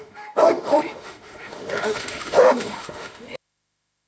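Dogs barking, mixed with a person laughing. The sound cuts off suddenly shortly before the end.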